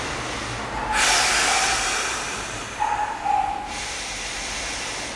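A man on a massage table breathing heavily: a long, rushing breath starts about a second in and lasts about three seconds, with a short hum in it. His breath rate is increasing quite rapidly.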